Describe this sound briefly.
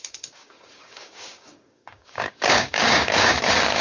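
Short scratchy rubbing and scraping sounds.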